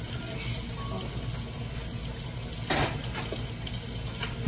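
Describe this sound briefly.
Steady hiss of a steaming stockpot boiling on the stove, with cookware knocks.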